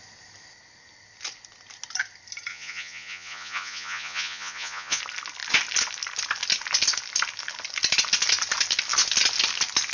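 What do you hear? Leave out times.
Egg frying in butter in a de Buyer aluminium non-stick frying pan, with a few clinks first.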